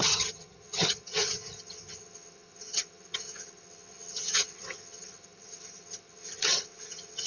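Dry bamboo leaves and twigs crackling and rustling in a scatter of short snaps and scuffles, with one sharp snap, the loudest, about two-thirds of the way through.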